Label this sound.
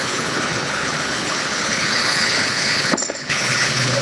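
machine shop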